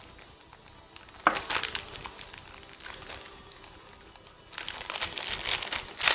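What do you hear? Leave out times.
Small plastic bag crinkling as a serger's rolled-hem presser foot is unwrapped from it.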